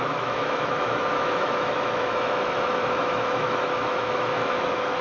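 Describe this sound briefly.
29-inch by 80-inch Monarch engine lathe running under power with its chuck spinning at a set speed: a steady mechanical hum with a constant whine held at one pitch.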